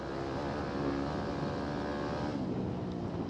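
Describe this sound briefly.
Motocross bike engine heard onboard, revving up and falling back again and again as it is ridden round a dirt track.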